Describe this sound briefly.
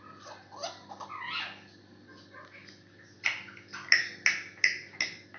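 African grey parrot calling.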